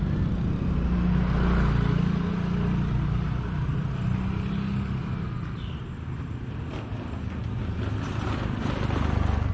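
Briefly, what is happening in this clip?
Street traffic: motor vehicles running past close by, with a steady low engine hum that swells as vehicles pass.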